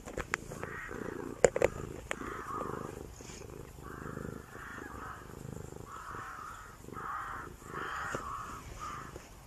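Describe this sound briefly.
Domestic cat purring close to the microphone, a rough sound in short repeated pulses.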